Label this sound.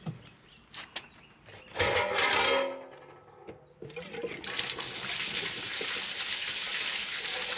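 water draining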